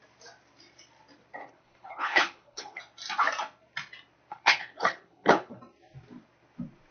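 Trading cards and their packaging being handled: a string of short taps, clicks and rustles, then a longer rustle of packaging lasting about a second and a half near the end.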